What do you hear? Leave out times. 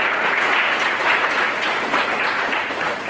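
Audience applauding.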